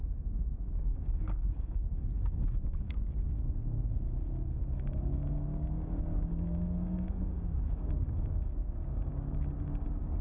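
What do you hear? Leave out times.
Renault Megane II's 1.6 16v four-cylinder petrol engine and road rumble heard from inside the cabin while driving, running normally on a newly replaced fuel pump.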